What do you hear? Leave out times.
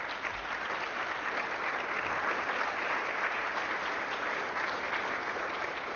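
Audience applauding.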